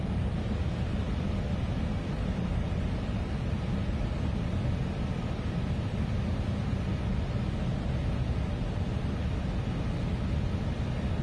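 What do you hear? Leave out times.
Steady low rush of airflow and engine noise inside an Airbus A321neo's cockpit on final approach.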